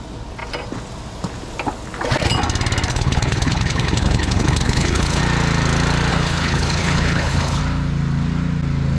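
Gas pressure washer's small engine being started: a few short clicks, then it catches about two and a half seconds in and settles into a steady run.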